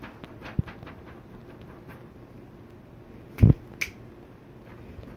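A person snapping their fingers twice in quick succession about three and a half seconds in, with a few fainter clicks about half a second in.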